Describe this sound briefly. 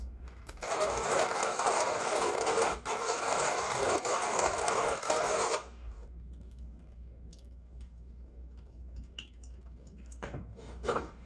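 Paper coffee bag crinkling and whole coffee beans poured into a wooden hand-crank coffee grinder.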